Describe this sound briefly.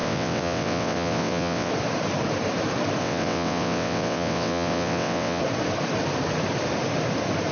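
Rocky stream rushing steadily over and between boulders, running high after a rise in the water.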